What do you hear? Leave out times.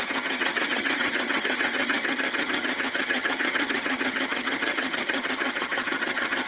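Retrol VE-01 crossbeam flame-licker (vacuum) engine running fast, a rapid, even mechanical clatter, with its flame adjuster wound in so it picks up speed.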